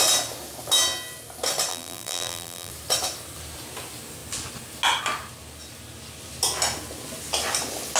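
Cubed raw potatoes tipped into a steel kadai of frying spice paste, then a steel spatula stirring them, with irregular scrapes and clinks against the pan, some ringing briefly. A faint sizzle from the hot oil and masala runs underneath.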